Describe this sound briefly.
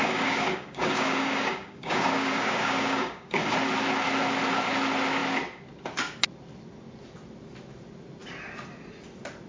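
Electric countertop food processor blending a thick avocado chocolate pudding mixture in pulses.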